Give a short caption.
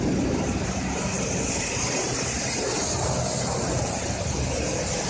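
Kärcher HD 6/15-4 Classic pressure washer's high-pressure water jet spraying onto a car's wheels and body panels: a steady hissing spray that swells and dips as the lance is moved over the car.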